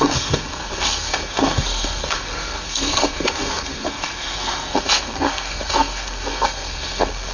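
Two-week-old boxer puppies making short, irregular squeaks, whimpers and grunts, with a single sharp click about three seconds in.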